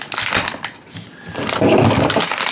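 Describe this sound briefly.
A cardboard blind box being opened by hand, a few scattered clicks and rustles.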